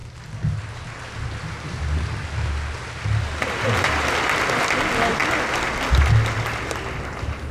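Audience applauding in a large hall. The clapping swells about three seconds in, is loudest a couple of seconds later, and fades toward the end.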